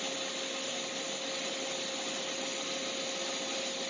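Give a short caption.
Steady running noise of a Mazak CNC lathe: an even whirring hum with a constant mid-pitched whine.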